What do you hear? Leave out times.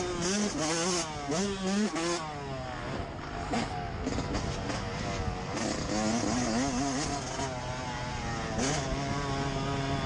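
Yamaha YZ125's single-cylinder two-stroke engine revving hard and dropping off again and again through a motocross lap, the pitch climbing with each burst of throttle and falling on the shifts and braking. Bursts of wind noise on the helmet-mounted microphone run through it.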